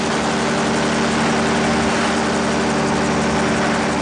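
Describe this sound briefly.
Gyrocopter's Rotax 532 two-stroke twin engine and propeller running at flight power.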